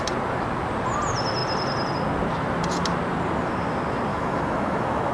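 A small songbird sings a short, high, rapid trill that drops at the start and then runs on one pitch. It sings about half a second in and again faintly near the end, over a steady outdoor rumble, with two brief high ticks.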